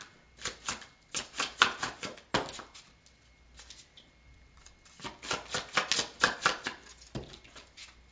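A deck of oracle cards being shuffled by hand: quick runs of riffling card clicks in two spells, with a pause of about two seconds between them.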